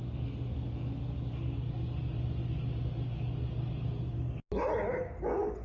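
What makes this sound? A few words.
dog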